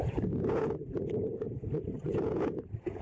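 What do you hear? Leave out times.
Muffled churning water and bubbling, picked up underwater, as a Greater Swiss Mountain Dog paddles at the surface of the pool; the noise surges unevenly with the strokes.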